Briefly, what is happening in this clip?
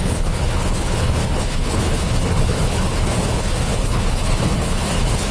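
Steady engine hum and road noise heard from inside a vehicle cruising along a highway.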